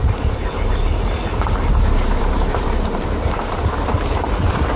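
Vehicle creeping slowly along a gravel driveway: a steady low engine and tyre rumble with scattered sharp crunches and clicks.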